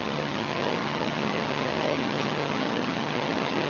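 Steady background noise with a low hum under it and faint voices in the distance.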